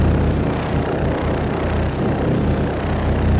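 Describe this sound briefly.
Loud, steady engine-like machine rumble with a low hum running under a rough, dense noise.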